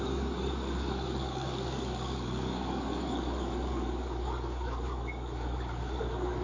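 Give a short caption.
Heavy diesel trucks passing, their engines running with a deep steady drone over tyre and road noise.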